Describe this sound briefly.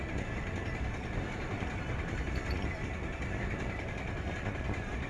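Steady wind rush and rolling road noise picked up by an SQ23 mini action camera riding on a moving bicycle, with the low end fluttering from wind on the small microphone.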